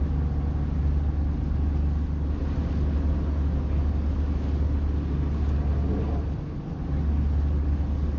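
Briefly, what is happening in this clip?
A sailboat's auxiliary engine running steadily while motoring.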